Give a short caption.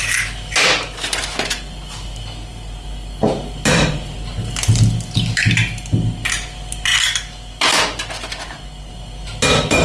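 Eggs being cracked one after another on the rim of a glass mixing bowl.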